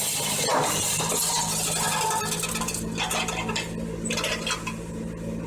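Tractor-mounted GeoTech Pro LFM105 flail mulcher running, its hammer rotor shredding grass and scrub over a steady low hum, with scattered clicks and rattles of debris. The sound cuts off abruptly near the end.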